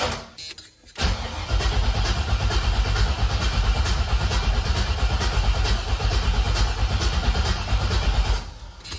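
GM 5.3 LS V8 being turned over by its starter without firing: an even, rhythmic cranking churn. It breaks off briefly about half a second in, then cranks again for about seven seconds before stopping near the end. This is the swapped engine's first crank, run to build oil pressure before it is allowed to fire.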